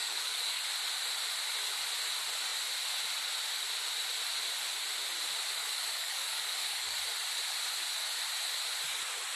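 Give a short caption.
Small waterfall cascading down stepped rock ledges and splashing onto a flat rock bed: a steady rush of falling water.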